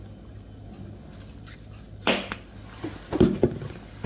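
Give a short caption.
Mostly very quiet, with faint light ticks of ground turmeric being shaken from a plastic spice shaker over a steel bowl of fish.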